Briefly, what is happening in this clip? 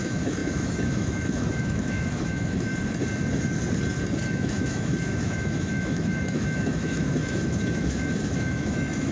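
Freight train of boxcars rolling steadily past: a continuous rumble and rattle of steel wheels on the rails, with a steady high whine running through it.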